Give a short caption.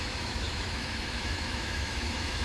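Twin WAG9 electric locomotives hauling a freight train of BOXN wagons pass at speed.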